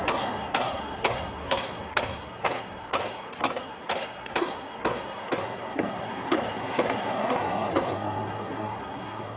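Hammer blows on a roof under repair, a steady rhythm of about two strikes a second that grows fainter and stops shortly before the end.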